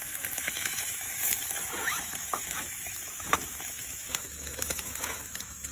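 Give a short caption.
French toast (egg-soaked bread) sizzling in a frying pan over a wood campfire.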